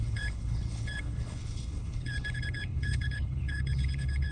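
Handheld metal-detecting pinpointer beeping in short high-pitched pulses as it is probed into a dug plug hole in lawn soil: a couple of single beeps at first, then longer runs of rapid beeps in the second half as it closes in on a buried coin. A steady low rumble runs underneath.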